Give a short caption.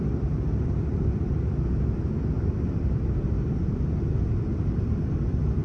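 Steady cabin noise inside a Boeing 787-9 airliner in flight, a constant low rumble of engines and rushing air.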